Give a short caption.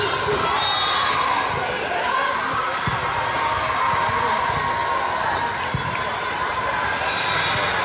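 Indoor volleyball play in a large sports hall: a steady din of overlapping players' and spectators' voices, with shoes squeaking on the court and scattered thumps of balls being hit and bounced.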